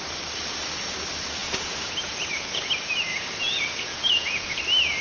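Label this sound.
bird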